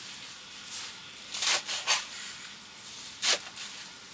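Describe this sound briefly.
Stinging nettle being chopped with a blade.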